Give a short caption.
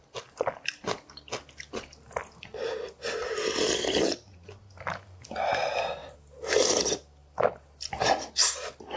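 A person eating noodles in broth close to the microphone.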